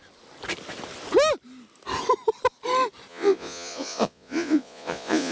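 A man's startled vocal cry about a second in, followed by short broken exclamations as he almost slips going down a steep path of loose clay and stones. Brief scuffs of his shoes on the dry soil come between the cries.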